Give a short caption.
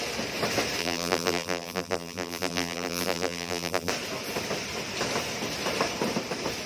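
Passenger train coaches running at speed, heard from an open coach window: the wheels clatter over the rails with a steady rumble and rattle, full of fast irregular clicks.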